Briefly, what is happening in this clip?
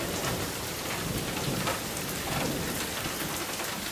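Thunderstorm: steady rain falling.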